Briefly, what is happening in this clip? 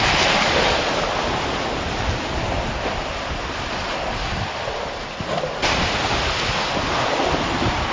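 Sea waves surging and washing through the gaps between concrete tetrapod breakwater blocks, with wind buffeting the microphone.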